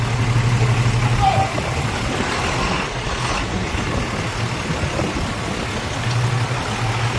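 Doosan forklift engine running under load while it lifts a car on its forks: a steady low engine hum that eases off about one and a half seconds in and picks up again about a second and a half before the end.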